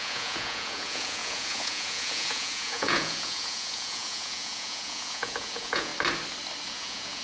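Food cubes deep-frying in hot oil, a steady sizzle and bubbling. A slotted spoon knocks against the pan once about three seconds in, then clicks and knocks a few more times around six seconds in as the fried cubes are scooped out.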